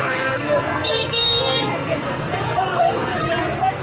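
Crowd of people talking over one another in the street. A motorbike horn toots once, high-pitched and under a second long, about a second in.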